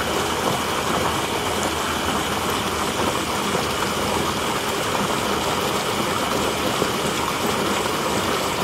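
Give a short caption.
Steady, unbroken rush of water, even in level, with no single splashes or knocks standing out.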